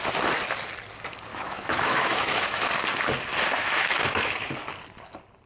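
Plastic bubble wrap crinkling and crackling as it is pulled off by hand, dying down near the end.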